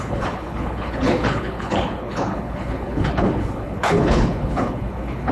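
Scattered faint knocks, clicks and scrapes of hands working at an over-the-range microwave and the cabinet above it, with a small cluster of knocks a little past the middle.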